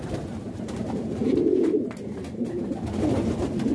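Royal Teddy pigeons cooing, several low warbling coos, with faint footsteps.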